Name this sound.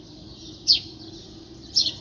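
bird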